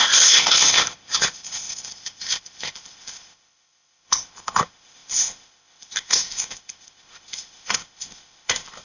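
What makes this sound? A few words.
ratchet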